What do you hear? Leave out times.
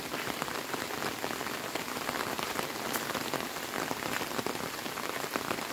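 Steady rain falling, a dense even patter.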